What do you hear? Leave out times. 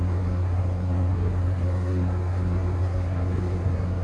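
Steady low drone of the cargo freighter Manitoulin's engines as the ship moves out of port, with wind noise on the microphone.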